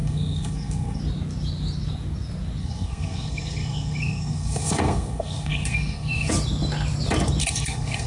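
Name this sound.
hose fittings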